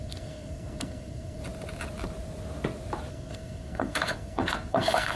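Light clicks and clatter of thin circuit-board panels being picked up and handled on a workbench: a few scattered clicks at first, then a quick run of them in the last second and a half, over a faint steady whine.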